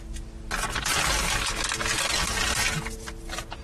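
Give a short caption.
Plastic packaging bag and paper inserts crinkling and rustling as a package is opened and its contents handled. The sound comes in three spells of crackling.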